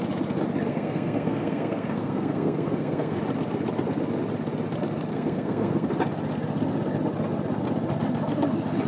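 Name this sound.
miniature train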